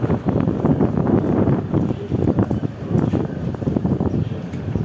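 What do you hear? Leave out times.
Wind buffeting the microphone: a loud, gusty, low rumble that rises and falls unevenly throughout.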